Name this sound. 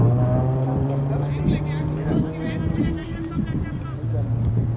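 engine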